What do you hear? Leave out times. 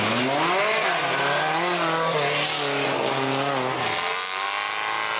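Small-engined rally cars of the under-1600cc class racing past at speed, one after another. Their engines rev hard, and the pitch climbs and drops through gear changes as each car goes by.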